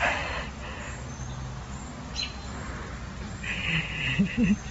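Backyard ambience: faint, distant bird chirps over a low, steady rumble, with some faint rustling. Near the end there is a brief, low hummed voice sound.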